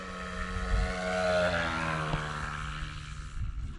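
Seagull Boomerang trainer RC plane's motor and propeller, the buzz growing louder as the plane comes close. After about two seconds its pitch falls and the sound fades, dropping away sharply near the end.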